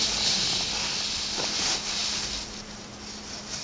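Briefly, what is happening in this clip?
Steady rushing hiss of the pond's pump-driven water cannon spraying water, over a constant low motor hum.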